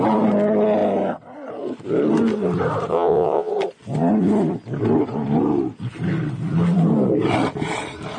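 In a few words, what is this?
tiger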